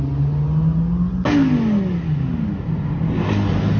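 Car engine revving with a steady, slowly rising note, then a sharp crack about a second in, after which the engine's pitch falls away and settles into a lower steady note.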